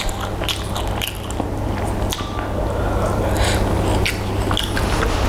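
Close-up eating sounds: wet chewing of fried chicken and rice with many short smacking clicks, and fingers squishing and tearing the food, over a steady low hum.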